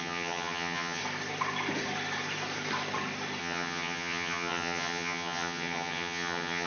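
Reef aquarium's circulating water trickling and dripping, over a steady low hum.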